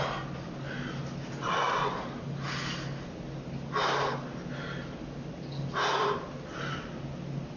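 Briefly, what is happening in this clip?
A man breathing hard during push-ups.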